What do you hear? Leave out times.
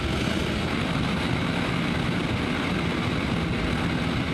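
Daelim Daystar 125cc motorcycle cruising at a steady speed: a constant engine drone mixed with heavy wind rush over the microphone, with no gear changes or revving.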